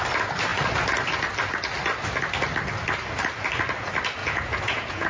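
Irregular sharp taps and claps, several a second, echoing in a large badminton hall: rackets hitting shuttlecocks and shoes on the wooden courts, with some scattered clapping.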